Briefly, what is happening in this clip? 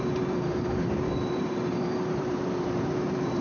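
Railway station ambience: a steady hum over a low rumble, with the approaching train still far off and no distinct passing sound yet.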